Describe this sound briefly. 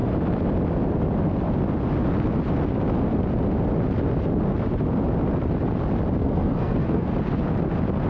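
Steady wind rush buffeting a camera mounted on a fire engine's front bumper at highway speed, mixed with the truck's tyre and road noise.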